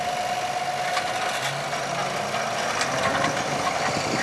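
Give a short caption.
Fendt 720 Vario tractor's six-cylinder diesel engine running, with a steady high whine over it, as the tractor turns with a four-furrow reversible plough.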